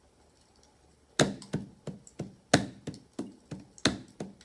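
Hand drum struck with the palms in a steady beat of about three strokes a second, every fourth stroke louder, starting about one and a half seconds in.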